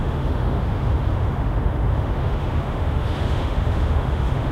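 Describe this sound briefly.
Steady outdoor background rumble, strongest in the low end with an even hiss above it, unchanging throughout with no single sound standing out.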